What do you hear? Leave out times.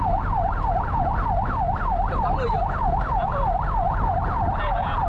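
Fire truck's siren on a fast yelp, a rapid up-and-down wail repeating steadily without a break. It is heard from inside the cab over the low rumble of the truck's engine.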